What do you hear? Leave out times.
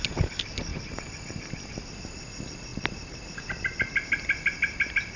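Night insects chirring steadily.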